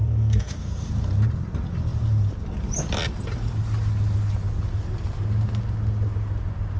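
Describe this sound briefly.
Tow vehicle's engine running at low speed, its hum swelling and easing as it pulls the loaded boat trailer over rough ground.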